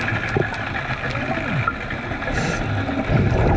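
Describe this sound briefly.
Muffled underwater sound through a camera housing: a steady low rumble.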